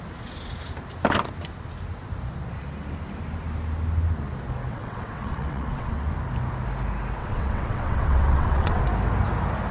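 A small bird calling in short high chirps, about two a second, over a steady low rumble, with one sharp click about one and a half seconds in.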